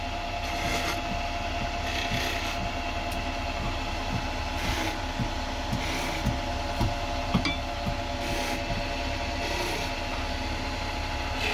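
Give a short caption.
Wood lathe running with a steady motor whine while a tool is worked against the spinning wooden honey-pot blank. There are several short passes of louder scraping.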